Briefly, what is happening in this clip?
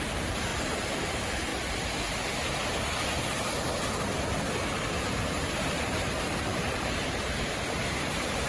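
Sea waves breaking on a beach: a steady wash of surf that swells and fades.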